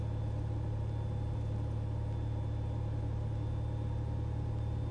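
Cessna 182's engine and propeller droning steadily in flight, a low, even hum with no change in power.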